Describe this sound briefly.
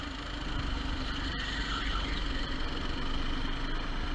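Sodi SR4 four-stroke rental go-kart engine running hard at racing speed, loud and continuous under a heavy low rumble.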